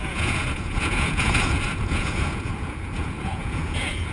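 Wind buffeting the camera microphone: a steady low rumble with a rougher hiss over it.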